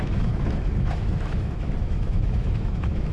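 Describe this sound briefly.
Steady low rumble of wind on the microphone and bicycle tyres rolling along a path, with occasional short knocks and rattles from the bike.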